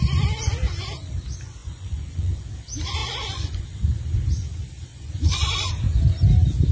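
A bleating animal calling three times, a couple of seconds apart, over a low rumble.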